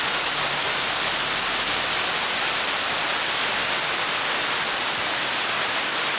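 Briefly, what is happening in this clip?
Heavy rain falling steadily on leaves and the garden, an even hiss throughout.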